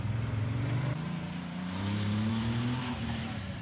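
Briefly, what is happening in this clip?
Kia Pregio van with an LS-based V12 engine accelerating hard as it drives past.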